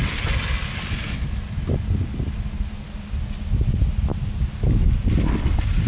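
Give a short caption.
Wind rumbling on the microphone while a small electric RC drift car runs on asphalt.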